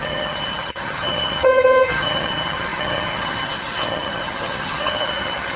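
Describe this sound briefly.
2005 Volkswagen Passat, engine idling.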